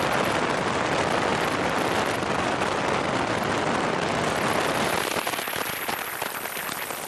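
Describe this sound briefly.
Loud rushing and crackling buffeting of airflow and engine noise on a microphone mounted under a Piper Cherokee's wing, as the light aircraft rolls down the runway and lifts off.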